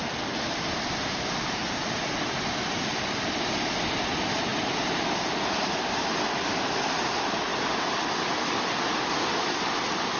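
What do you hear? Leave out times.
Reservoir inflow water gushing out of a concrete outlet channel into the lake, a loud, steady rush of churning whitewater.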